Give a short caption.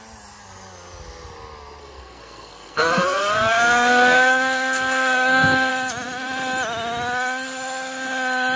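Husqvarna 128R brushcutter's small two-stroke engine running at high revs, its pitch dipping briefly now and then.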